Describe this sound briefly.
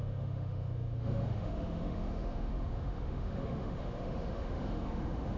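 Sport motorcycle's engine running under way.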